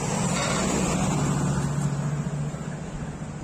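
A pickup truck drives past close by: its engine note swells as it approaches, drops in pitch as it goes by, then fades away.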